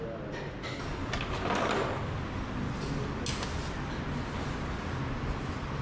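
Workshop work noises during a motorcycle service: a short loud rushing sound about one and a half seconds in and a sharp click near the middle, over a steady low rumble.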